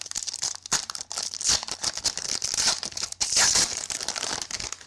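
Foil trading-card pack wrapper being torn open and crumpled by hand: a dense, loud crinkling and crackling that stops just before the end.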